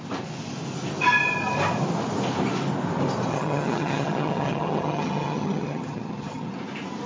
Ten Katestraat, Amsterdam, Niederlande - 90s - Ten Katestraat
Tram, Amsterdam, Straßenbahn, Line 17 Lijn 17
Amsterdam, Netherlands